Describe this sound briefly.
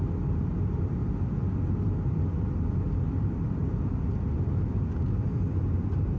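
Steady cabin noise inside an Airbus A320-family airliner on approach with flaps extended: engine hum and airflow rushing past, mostly low, with a faint steady whine over it.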